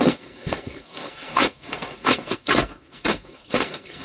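Plastic packaging crinkling and rustling in short, irregular crackles as a new golf cart bag is unwrapped and handled.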